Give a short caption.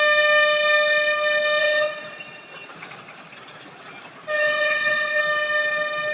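Railway locomotive horn sounding in three blasts.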